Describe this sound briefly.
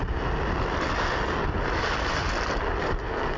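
Steady, loud wind rushing over a helmet-mounted camera, mixed with the road noise of a drift trike's hard plastic rear wheels rolling and sliding on asphalt at speed.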